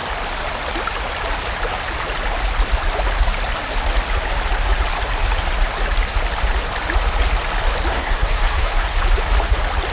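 Mountain stream rushing over rocks, a steady full water noise flecked with small splashes and gurgles, over a low rumble. It grows a little louder after the first few seconds.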